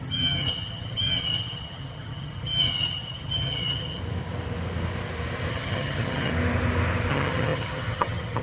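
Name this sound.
bird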